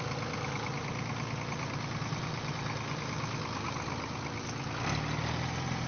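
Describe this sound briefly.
Fiat 480 Special tractor's three-cylinder diesel engine running steadily while the tractor pulls under load on a chain.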